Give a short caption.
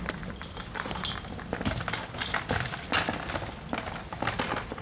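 A child's small bicycle rolling over dry dirt and grit.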